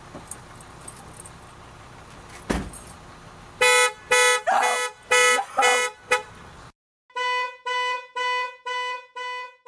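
A single thump, then a car horn honking in a steady on-off pulse about twice a second: five honks, a short break, then five more, the pattern of a car alarm going off.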